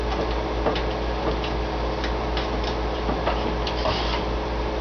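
Scattered light clicks and taps from hands working the front-panel knobs and connectors of a small CB radio, over a faint steady electrical hum.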